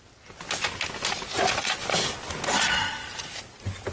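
Hands fitting a car's dashboard switch panel back into place: scattered clicks and taps, with a short rubbing scrape about two to three seconds in.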